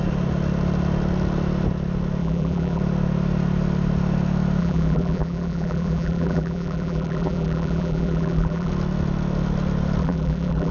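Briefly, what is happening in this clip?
Honda scooter's single-cylinder engine running steadily at cruising speed, heard from the rider's seat.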